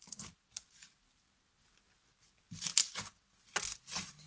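Pale pink slime with added snow and foam beads being squeezed and pressed by hand, giving short crackly, squelchy bursts: a few soft ones at first, a pause, then louder crunchy squeezes in the second half.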